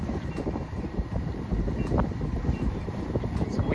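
Wind buffeting the microphone aboard a sailing catamaran making way through choppy water: a steady, rough low rushing noise.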